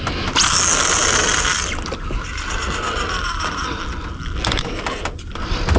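Baitcasting reel spool spinning as line pays out on a cast: a sudden whir about half a second in, which fades and slowly drops in pitch as the spool slows. A couple of sharp clicks come about five seconds in.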